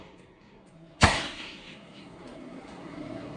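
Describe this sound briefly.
Three sharp rifle shots on an open-air firing line.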